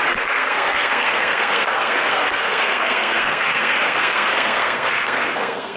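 Audience of students and parents applauding steadily, dying away near the end.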